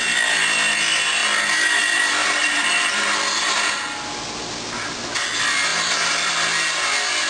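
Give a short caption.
ATD 8-inch bench grinder grinding the square corners off a steel plate.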